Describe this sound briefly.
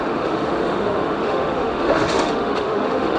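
Steady road and tyre noise of a moving car heard from inside its cabin by the dashcam.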